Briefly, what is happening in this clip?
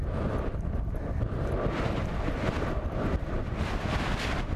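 Loud wind buffeting the microphone of a rider-worn camera as the horse gallops across open grass, a steady rushing with irregular gusty surges.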